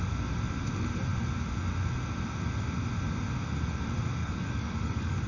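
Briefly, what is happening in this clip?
A steady, loud mechanical hum and hiss with a low rumble, overlaid by a few constant high whining tones, unchanging throughout.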